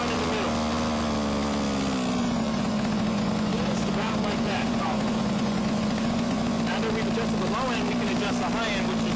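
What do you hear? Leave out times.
HPI Baja 5B's small two-stroke petrol engine idling while its low-speed carburettor needle is turned.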